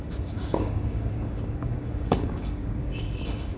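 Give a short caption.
Tennis rally on a clay court.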